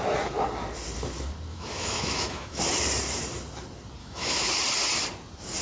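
A person breathing heavily: four loud, hissing breaths in the second half, the last the longest and loudest.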